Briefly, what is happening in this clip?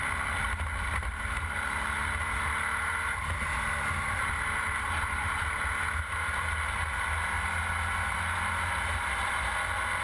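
Formula Vee race car's air-cooled 1200 cc VW flat-four engine running hard at racing speed, heard on board. Its pitch rises and dips gently with the throttle.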